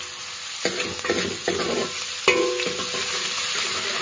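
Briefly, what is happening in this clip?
Garlic-ginger paste frying in hot oil in an aluminium pot, sizzling, while a steel ladle stirs and scrapes and knocks against the side of the pot again and again.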